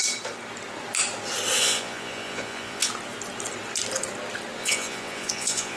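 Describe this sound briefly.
Close-up eating of a seafood boil: wet squishes, biting and chewing, with scattered sharp clicks.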